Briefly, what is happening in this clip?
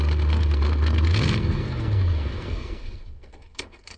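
350 small-block Chevy V8 with a Comp Cams Thumpr cam.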